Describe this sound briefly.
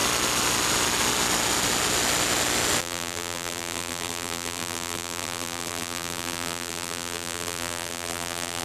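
Airborne FPV glider's onboard audio: rushing air noise with a steady hum while gliding in to land.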